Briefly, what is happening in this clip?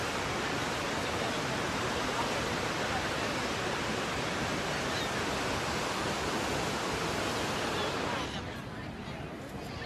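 Niagara Falls' falling water making a steady, unbroken rush at an even level throughout.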